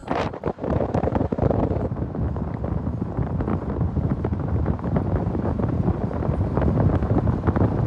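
Wind rushing across a phone's microphone held out of a moving car's window. It is a loud, steady wind noise with constant buffeting crackle, and it starts suddenly just after the start as the phone goes outside.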